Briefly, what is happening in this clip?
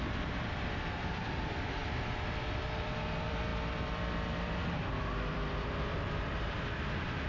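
Yamaha FZ-10's crossplane inline-four engine pulling the motorcycle up through the gears.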